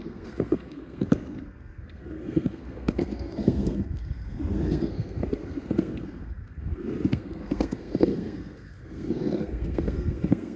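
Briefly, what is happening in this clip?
Skateboard wheels rolling on a concrete bowl.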